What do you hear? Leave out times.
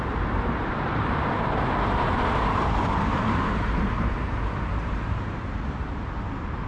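Road traffic: cars passing one after another, each swelling and fading.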